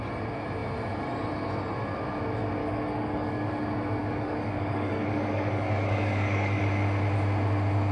Stoppenberg, Essen, Deutschland - essen, zollverein, schacht XII, halle 8, sound installation
At Zeche Zollverein in Hall 8. The sound of a temporary sound installation by sound artist Christine Kubisch plus steps and voices of visitors during the opening. The title of the work is" Unter Grund". The sound room is composed out of recordings of the 1000 m underground constantly working water pump system underneath the mine areal.
The work has been presented during the festival"Now"
soundmap nrw - topographic field recordings, social ambiences and art places
Essen, Germany, November 2014